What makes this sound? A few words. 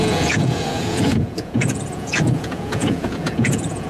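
train wheels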